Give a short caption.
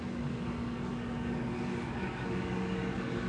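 Bobcat skid-steer loader's engine running steadily while it pushes snow.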